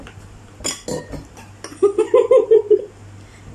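Utensils clicking against a metal bowl during a meal, followed by the loudest sound: a high voice making a quick run of five or six short sung or babbled syllables, about a second long.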